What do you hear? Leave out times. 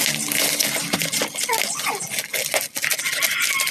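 Scissors snipping into plastic parcel wrapping, with the plastic crinkling and tearing as it is cut and handled: a scattered series of short snips and rustles.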